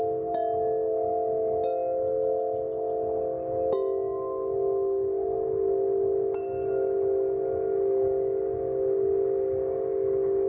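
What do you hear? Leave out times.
Large handmade tubular bells ringing.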